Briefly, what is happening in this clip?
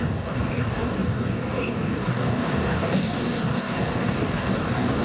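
Alishan Forest Railway narrow-gauge passenger train running on its track, heard from inside a carriage as a steady rumble of wheels and carriage. A few brief, faint high squeaks come through it.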